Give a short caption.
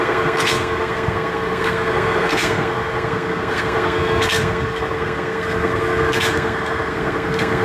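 Powder bag-filling machine running.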